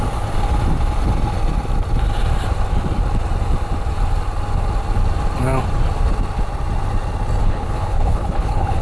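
Royal Enfield Himalayan's single-cylinder engine running while the motorcycle rides along at a steady pace, mixed with heavy wind rumble on the microphone.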